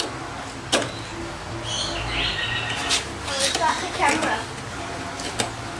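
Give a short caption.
Adjustable wrench working a screw extractor in a snapped, rust-seized hinge stud, giving a few sharp metal clicks as it is turned. Birds chirp in the background.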